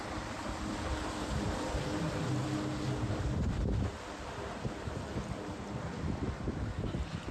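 A motorised jetboard running across the water, with a rush of spray and a faint steady drive tone, mixed with wind buffeting the microphone. The loudest rush comes just before four seconds in, and after that the sound is quieter as the board moves away.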